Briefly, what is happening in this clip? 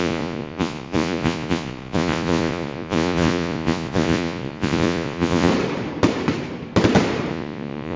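Triplex TXB869 600-shot, 1.2-inch consumer fireworks cake firing.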